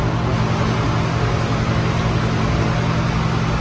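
Steady background hum and hiss, like fans or air-handling machinery, with no distinct events.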